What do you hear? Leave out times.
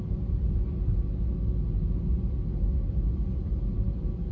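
Cabin noise of an Airbus A320neo taxiing on idling Pratt & Whitney PW1127G geared turbofans.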